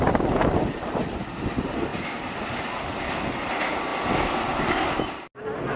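Express train coaches rushing past at speed and running away down the track: a steady rushing rumble of wheels on rails that slowly eases. It cuts off abruptly near the end, and a quieter, steady background noise follows.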